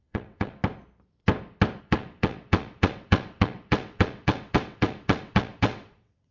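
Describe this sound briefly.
Steel hammer striking wire on a steel plate, sharp metallic taps with a short ring. It starts with a few quick blows.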